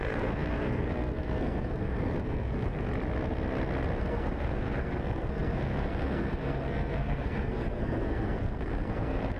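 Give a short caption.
Supermoto motorcycle engine running and revving under the rider, its pitch rising and falling with the throttle.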